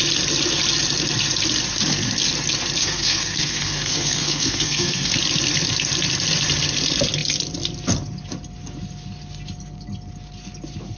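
Kitchen tap running onto gloved hands rinsing peeled garlic cloves, the water splashing into a stainless steel sink. The water stops about seven and a half seconds in, leaving a few small drips and clicks.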